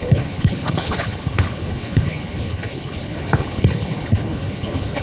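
A volleyball in play on an asphalt court: about eight sharp, irregularly spaced thuds of the ball being struck and landing, the loudest about two seconds in.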